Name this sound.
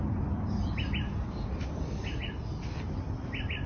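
bird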